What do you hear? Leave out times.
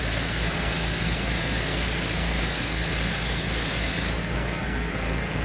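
Heavy diesel machinery running steadily: a low engine drone under a broad hiss.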